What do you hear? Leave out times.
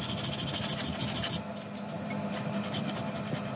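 A hand file or thin saw rasping back and forth on handle material clamped in a vise, in quick, even strokes. A steady low hum runs underneath.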